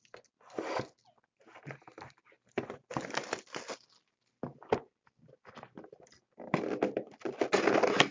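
Trading-card packaging being torn open and crumpled by hand: plastic wrap, foil packs and cardboard rustling and tearing in several irregular bursts, the longest and loudest near the end.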